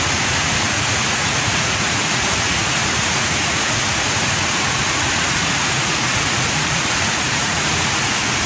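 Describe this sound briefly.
Steady rushing of falling water, an even roar with a high hiss over it and no change in level.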